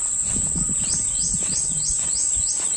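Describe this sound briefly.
A crow cawing in repeated runs: a short run of about five caws, three more after a pause.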